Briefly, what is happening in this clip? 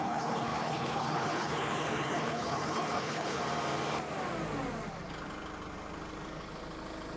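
Kubota L6060 tractor's four-cylinder diesel engine running steadily at high throttle.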